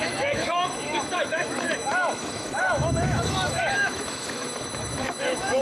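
Several voices shouting and calling across the ground during an Australian rules football match, heard at a distance, with a couple of short sharp knocks.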